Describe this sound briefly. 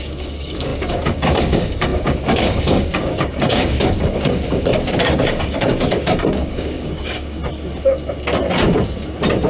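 Steam locomotive venting steam close by.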